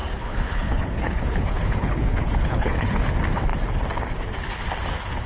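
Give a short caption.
Wind buffeting the microphone of a bike-mounted camera as a mountain bike rolls downhill on a dirt singletrack strewn with leaves. Tyre noise comes through with scattered small clicks and rattles.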